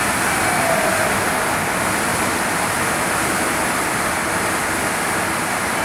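Steady road noise of a car driving, tyres and engine heard from inside the cab, running at a constant level.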